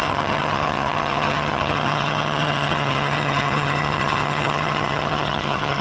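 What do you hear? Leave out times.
Vertical milling machine running a brazed-carbide face mill through weld beads on a steel tube: a steady machine hum under a continuous grinding cutting noise. The cutter is running hotter than it should, which the machinist puts down to the face mill getting a little dull.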